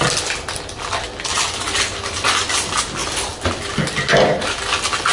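Plastic packaging rustling, with light clicks and taps as small plastic items are handled, and a louder rustle about four and a half seconds in.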